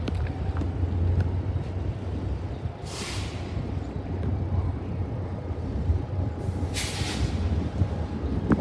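Diesel freight locomotive approaching with a steady low rumble, and two short hisses of air about three and seven seconds in.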